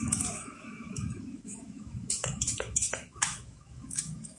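About a dozen short, sharp clicks and taps at irregular spacing, over low rustling handling noise.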